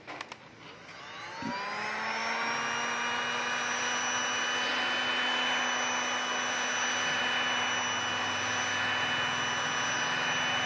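Heat gun (hot-air blower) switched on: its fan motor spins up over about a second, then runs steadily with a whine over rushing air.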